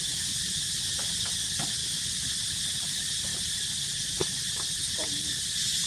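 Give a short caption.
Steady, unbroken high-pitched chirring of insects, with a low steady rumble underneath and a few faint ticks.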